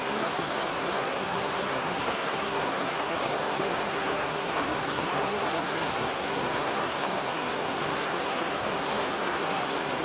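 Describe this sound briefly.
Flowing water running steadily, an even hiss without pauses or changes.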